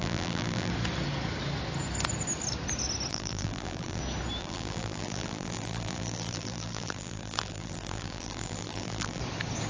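Outdoor street ambience: small birds chirping in short high trills over a steady low hum, with a few faint clicks.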